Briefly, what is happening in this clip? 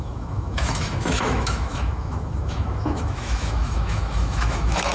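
Light clicks and scrapes of hand work on a sheet-aluminum panel, coming in a few short clusters over a low steady hum.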